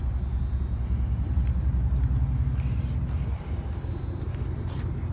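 Pickup truck's engine running with a steady low rumble, with a few faint clicks over it.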